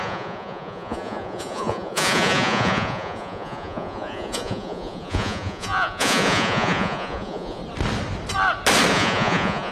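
Field guns firing a ceremonial gun salute: five heavy booms two to four seconds apart, each trailing into a long rolling echo, with fainter cracks in between.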